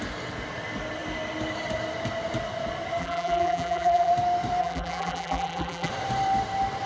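Southern Class 377 Electrostar electric multiple unit accelerating along the platform, its traction motors giving a whine that climbs slowly in pitch over the rumble of the wheels on the rails. The sound is loudest about three and a half seconds in.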